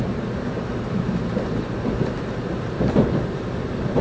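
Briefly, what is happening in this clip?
Cabin running noise of a 700 series Hikari Rail Star shinkansen train: a steady low rumble, heard from inside the car.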